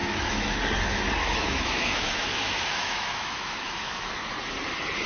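A car driving past on a wet road, its tyres hissing on the wet asphalt, the hiss swelling and then easing off, over the steady hiss of light rain.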